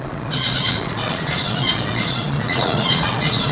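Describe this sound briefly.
Eurasian siskin twittering.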